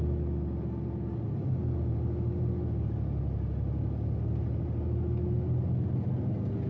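A 2016 New Flyer XN40 bus's Cummins Westport ISL-G natural-gas six-cylinder engine idling steadily, heard from behind the rear engine compartment. A steady whine over it cuts in and out several times.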